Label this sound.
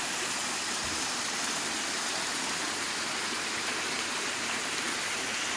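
waterfall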